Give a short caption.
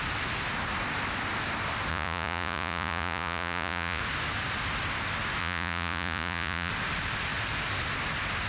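Steady rush of wind mixed with the drone of a Cessna 140A's engine and propeller in flight, heard through a camera mounted on the left wing.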